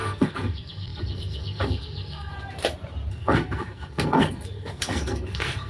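Wooden boards knocking and clattering as they are lifted and set in place, with two louder knocks around three and four seconds in.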